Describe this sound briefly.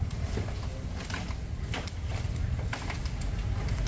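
Wood cracking and snapping from rain tree limbs: a run of irregular sharp cracks over a steady low rumble.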